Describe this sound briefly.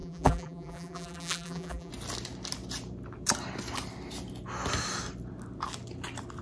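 A person chewing and biting pizza crust.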